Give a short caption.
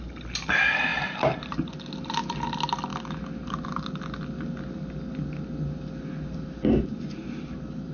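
Eating in a small room: soft chewing and small clicks of chopsticks on a plastic bento tray.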